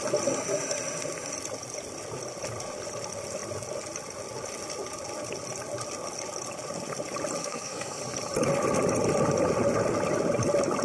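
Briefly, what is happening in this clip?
Scuba diver breathing through a regulator underwater: long bursts of exhaled bubbles crackling and gurgling, alternating with shorter hisses of inhalation, over several slow breaths.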